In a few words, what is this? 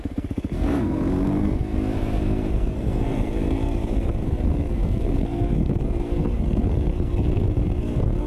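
dirt bike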